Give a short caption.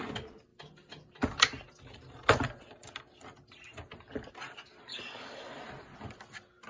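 Handling and fitting plastic bird-cage parts: sharp plastic clicks and knocks.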